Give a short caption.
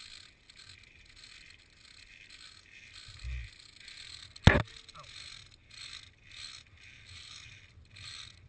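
Metallic clinking and rattling of climbers crossing a via ferrata suspension bridge: footsteps on its steel grating walkway and carabiners sliding along its steel cables, a steady run of small clicks.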